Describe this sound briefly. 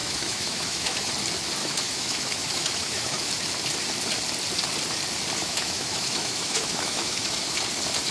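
Heavy rain mixed with small hail falling steadily: a dense, even hiss peppered with many sharp ticks of drops and hailstones striking.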